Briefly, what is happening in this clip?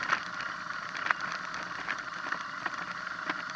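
BMW R1200GS boxer-twin engine running steadily as the motorcycle rolls downhill on a rocky dirt track, with scattered knocks and rattles from the bike over stones and ruts.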